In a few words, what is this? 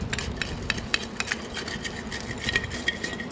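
scraping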